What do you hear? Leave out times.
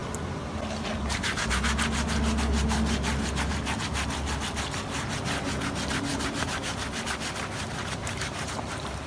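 Water from a garden hose running and splashing onto a plastic air-conditioner filter and wet concrete, with a sponge scrubbing the filter's mesh.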